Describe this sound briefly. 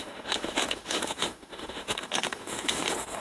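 Plastic cigarillo pack crinkling and rustling as it is handled close to the microphone, with irregular sharp clicks and crackles.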